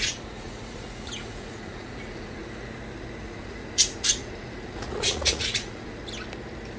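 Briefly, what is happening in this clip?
Budgerigars chirping.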